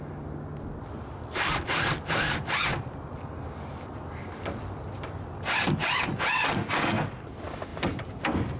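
Cordless drill driving screws into wooden trim boards in two runs of short trigger bursts, about four and then about five, followed by a single sharp knock near the end.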